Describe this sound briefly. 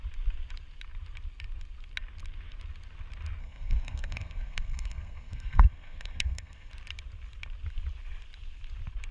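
Giant Reign mountain bike ridden fast down a dry dirt and loose-gravel trail, heard from a helmet-mounted camera: wind buffeting the microphone as a heavy rumble, tyres rolling over gravel, and frequent clicks and knocks from the bike rattling over bumps.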